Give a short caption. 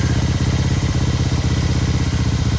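Yamaha motorcycle engine running while riding, with wind rush over the microphone.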